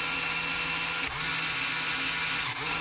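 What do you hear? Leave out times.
LEGO Technic electric motor driving a plastic gear train, whirring steadily as it spins the winch gear.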